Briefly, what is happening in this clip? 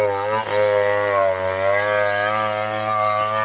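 Two-stroke chainsaw running hard while cutting into a big trunk.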